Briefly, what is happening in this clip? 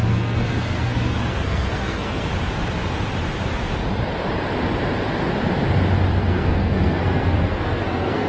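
Steady rush of water pouring over a low-head concrete dam spillway close by.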